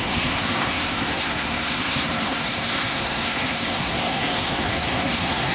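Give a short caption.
Band sawmill running, its blade cutting lengthwise through a log: a steady machine drone with a dense hiss.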